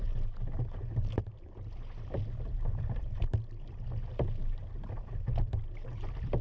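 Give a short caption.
Kayak being paddled.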